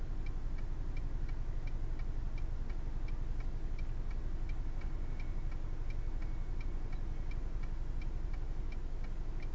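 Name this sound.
car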